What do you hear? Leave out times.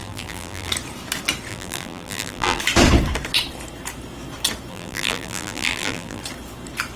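A small plastic spoon clicking and scraping against small plastic sauce cups in quick, irregular taps, with some eating sounds.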